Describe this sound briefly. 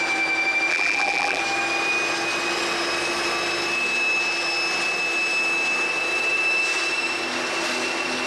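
DB class 232 'Ludmilla' diesel locomotive working hard under load as it pulls a heavy salt train of hopper wagons away. A high turbocharger whine rises slowly in pitch over the engine and the rolling wagons.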